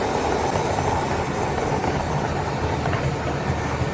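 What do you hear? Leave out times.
Diesel locomotive engine running steadily with a deep drone, taken from recordings of a Russian TEP70 V-engine locomotive.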